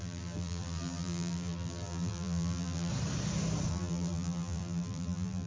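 Motor vehicle engine running nearby, a steady low rumble that swells a little louder through the middle.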